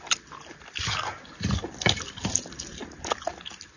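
Close-miked wet eating sounds of rice and chicken curry eaten by hand: a run of short sticky clicks and smacks, with fingers working the rice on a steel plate.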